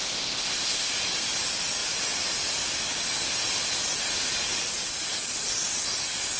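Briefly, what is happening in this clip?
GWR small prairie 2-6-2 tank engine No. 5526 gives a few clanks and a short whistle.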